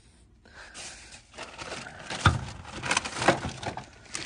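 Rummaging through a car trunk full of plastic bags: a crackly rustling of bags, with a few sharp knocks and clatters as items are shifted.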